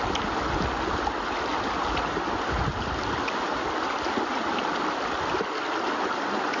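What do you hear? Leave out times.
River water rushing steadily, with uneven low gusts of wind on the microphone.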